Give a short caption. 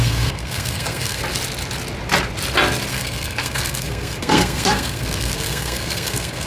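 Gimbap prep sounds: plastic-gloved hands mixing seasoned rice in a steel bowl over a steady hiss, with sharp clicks and knocks of utensils and steel containers.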